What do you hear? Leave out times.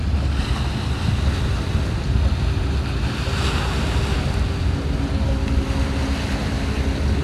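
Wind buffeting the microphone over a steady low rumble and the wash of harbour water.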